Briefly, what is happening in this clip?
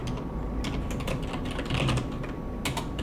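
Computer keyboard being typed on in short, irregular bursts of keystrokes.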